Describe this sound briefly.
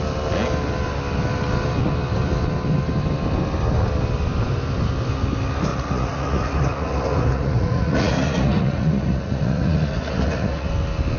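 Two-stroke dirt bike engine heard close up from the rider's helmet camera, revving up and down as it rides, with wind rushing over the microphone.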